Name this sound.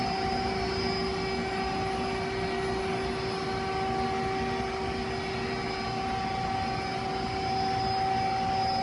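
CNC lathe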